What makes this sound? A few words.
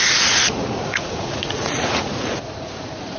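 cooking spray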